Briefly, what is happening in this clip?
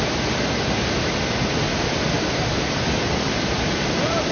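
Small waterfall pouring over a stone weir into a pool: a steady, even rush of falling water.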